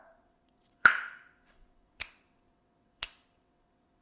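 Pops and finger snaps made up close to a condenser microphone: five sharp clicks about a second apart, the first two loudest with a short ring after them, the last three fainter and shorter.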